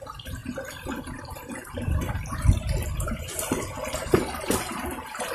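Shallow rocky stream trickling faintly, with scattered knocks and scuffs on the stones and handling noise as the phone is carried over them.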